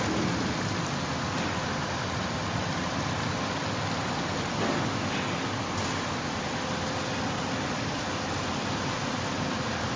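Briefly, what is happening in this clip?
NON Food Machinery shrimp cooking line running.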